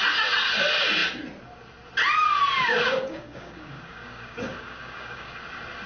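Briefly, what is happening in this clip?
Played-back soundtrack of an aerobatic cockpit video: voices talking and exclaiming over a steady rush of aircraft noise, with a few short dropouts where the sound cuts away.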